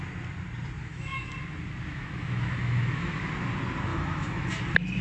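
Steady low mechanical rumble, with one sharp click about five seconds in.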